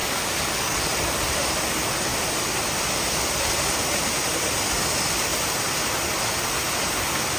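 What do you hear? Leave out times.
Steady rush of water pouring over the rock ledge of an artificial waterfall into a pool.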